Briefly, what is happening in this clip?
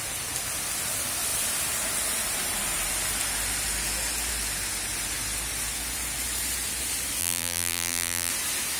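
Steady hiss of heavy rain on a city street, with road traffic passing.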